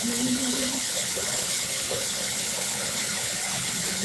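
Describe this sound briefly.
A steady hiss.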